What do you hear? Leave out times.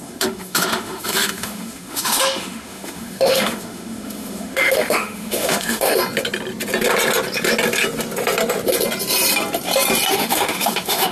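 Irregular metal-on-metal clinks, knocks and scrapes as sheet-metal parts of a used-oil stove burner and a stainless steel pot are handled and set against each other.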